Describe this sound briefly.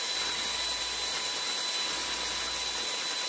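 Scale-model truck's electric motor driving the steel cardan shaft, homemade universal joints and gears: a steady mechanical whirring with a constant high whine.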